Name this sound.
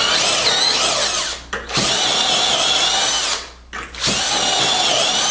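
cordless drill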